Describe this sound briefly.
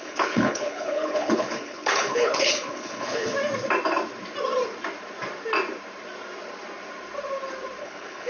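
Dishes and kitchen utensils clattering and clinking as they are washed and handled, an irregular run of sharp clanks.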